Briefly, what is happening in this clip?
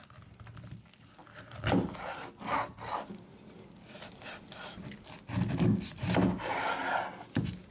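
Chef's knife cutting up a whole raw chicken on a wooden cutting board: quiet rubbing and scraping as the blade slices through skin and meat, broken by a few sharp knocks and cracks as the leg is worked off at the thigh joint and the blade meets the board.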